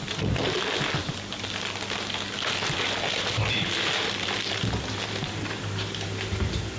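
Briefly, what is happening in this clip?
Plastic wrapping bag crinkling and rustling in irregular bursts as foam packing end caps are pulled off a wrapped power conditioner.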